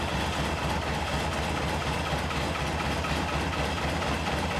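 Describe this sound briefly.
Engine of a long boat running steadily under way, a constant low drone.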